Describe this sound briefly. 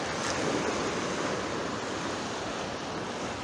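Sea waves washing in.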